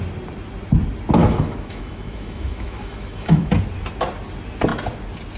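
Several irregular knocks and clunks from things being handled in a kitchen, about six in all, the loudest about a second in and a cluster of lighter ones a little after the midpoint.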